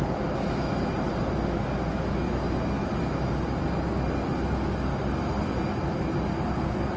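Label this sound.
jet engine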